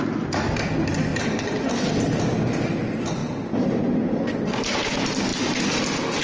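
Airsoft guns firing: scattered sharp shots and BB impacts, thickening into rapid bursts of fire about two-thirds of the way in.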